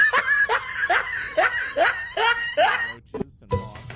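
A person laughing in a quick run of high-pitched bursts, about two a second, each rising in pitch; the laughter cuts off about three seconds in.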